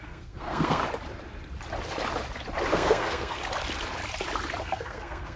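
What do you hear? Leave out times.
Shallow muddy water sloshing and splashing as people wade through a mangrove, in an uneven run of swishes.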